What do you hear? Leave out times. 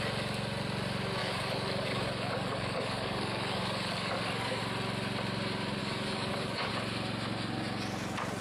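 Riding lawn mower engine running steadily at a constant pitch.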